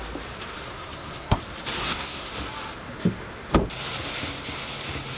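Thin plastic bags rustling and crinkling as gloved hands pull peeled onions out of them, with three short sharp knocks in the middle of the clip.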